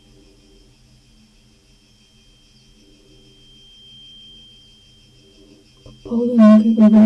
quarry, Marušići, Croatia - void voices - stony chambers of exploitation - borehole, microphony, words